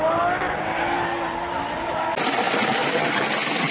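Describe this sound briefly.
Drift cars sliding, with wavering tyre squeal over engine noise.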